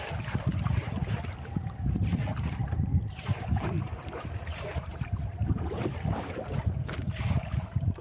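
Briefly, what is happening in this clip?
Wind buffeting the microphone on a small fishing boat at sea, with water moving around the hull and a faint steady hum underneath.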